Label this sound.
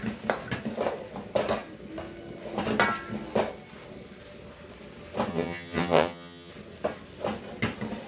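wok ladle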